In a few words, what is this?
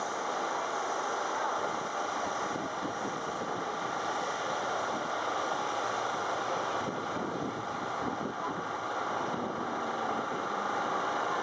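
jet engine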